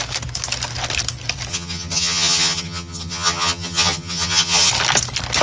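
Clear plastic stencil sleeves rustling and crinkling as a stack of stencils is flipped through and shifted by hand, with irregular small clicks and a sharper tap near the end.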